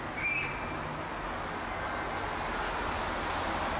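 Steady outdoor street noise with distant traffic running, and one brief high-pitched chirp about half a second in.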